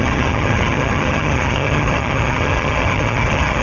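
Steady low rumble of a B-2 Spirit stealth bomber's jet engines as it flies past overhead.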